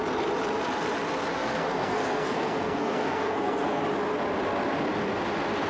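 Engines of a field of dirt-track race trucks running at racing speed around the track. They make a steady, dense engine sound with pitch lines that shift as the trucks accelerate and lift.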